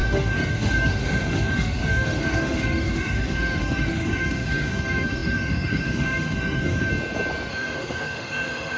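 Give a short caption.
Double-stack intermodal well cars rolling past.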